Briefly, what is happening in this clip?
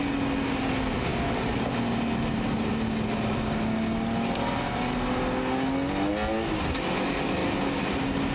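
BMW 525i E34's M50B25TÜ 2.5-litre 24-valve straight-six under acceleration on track, heard from inside the cabin over tyre and road noise.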